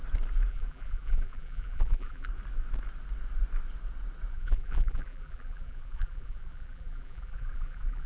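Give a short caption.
Wind buffeting the microphone of a bike-mounted GoPro while riding, a steady low rumble, with a scattered dozen or so sharp knocks and rattles as the bike jolts over the sidewalk.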